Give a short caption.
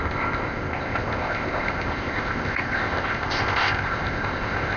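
Steady wash of water and wind at a rocky shoreline.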